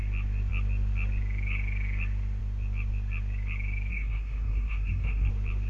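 Frogs calling in a rapid series of short croaks, about four or five a second, with a warbling call every two seconds or so, over a steady low hum.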